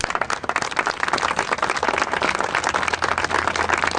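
A crowd applauding: many hands clapping densely and irregularly.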